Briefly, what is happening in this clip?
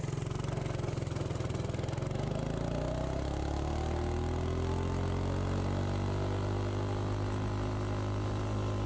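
Coleman CT200U minibike's 196cc single-cylinder engine running through an open header pipe in place of the stock muffler, on a full-throttle top-speed run.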